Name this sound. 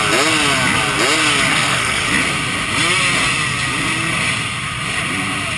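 dirt bike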